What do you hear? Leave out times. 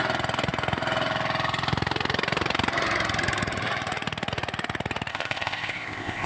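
Small diesel engine of a homemade power weeder running under load as it drags cultivator tines through dry soil, with a rapid, steady knocking beat.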